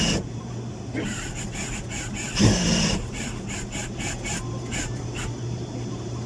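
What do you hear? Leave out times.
Industrial sewing machine stitching binding tape onto the edge of a quilted mattress: a steady motor hum, two short loud runs of stitching with fabric rustling.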